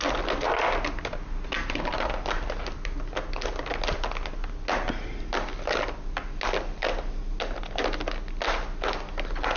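Small clear plastic storage containers clicking and knocking against each other and against a plastic tray as they are pushed and shuffled into rows, in irregular sharp clicks.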